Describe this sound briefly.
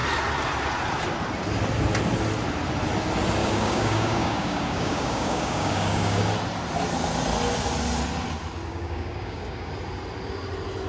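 Heavy diesel truck engine running while the truck drives along, with road and traffic noise.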